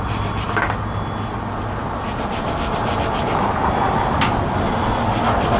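Wire brush scrubbing over a fresh flux-core weld on a steel axe head to clean off the slag, with a few sharp metal clicks along the way.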